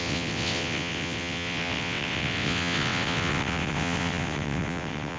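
Passenger multiple-unit train running past at a distance: a steady rushing noise that swells about halfway through, with a low hum near the end and wind on the microphone.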